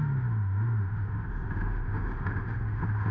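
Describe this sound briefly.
Youth racing quad's engine running at low speed, its pitch rising and falling in four short bursts of throttle.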